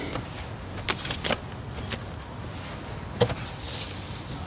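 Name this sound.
paper handling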